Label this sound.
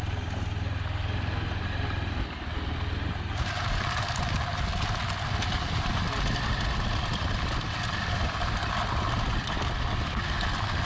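motorcycle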